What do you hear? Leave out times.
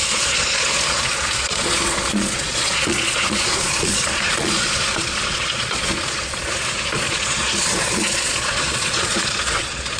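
Chopped meat, cabbage and sauerkraut sizzling as they fry in a stainless steel pot, stirred with a wooden spatula that knocks against the pot's sides at irregular moments. This is the frying-off stage before a stew is left to simmer.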